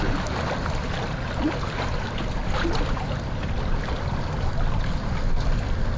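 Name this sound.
wind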